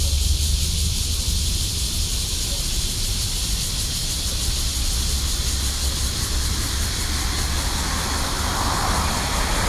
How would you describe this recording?
In the woods, It has now become residential, Traffic Sound, Cicadas cry, Sony PCM D50+ Soundman OKM II